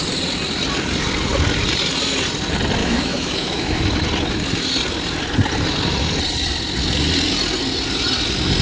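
Suzuki Mehran's small three-cylinder petrol engine running as the car moves slowly over a field. The low rumble grows louder near the end.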